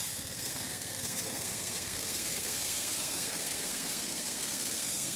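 A small motorized snow tug (motosobaka) running steadily while it tows sleds over snow, with a loud steady hiss above the low engine hum.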